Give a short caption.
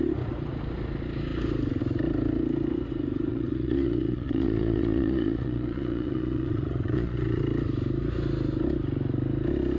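Dirt bike engine running hard along a wooded enduro trail, its pitch rising and falling with the throttle.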